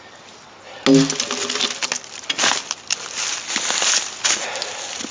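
A sudden heavy thump about half a second in, then a run of knocks, clicks and rustling in dry pine chips and leaf litter.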